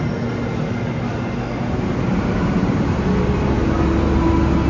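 Indoor shopping-mall ambience: a steady hum of ventilation and distant activity, getting louder about two seconds in, when a low steady drone joins it.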